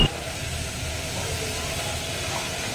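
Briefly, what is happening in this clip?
Pot of lemongrass tea simmering on the stove.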